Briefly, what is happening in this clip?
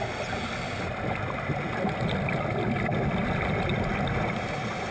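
Muffled underwater sound from a camera held by a scuba diver.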